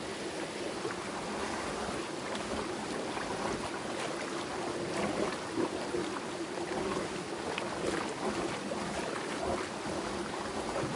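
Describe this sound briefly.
Mountain stream rushing over rocks, with water running through a concrete channel.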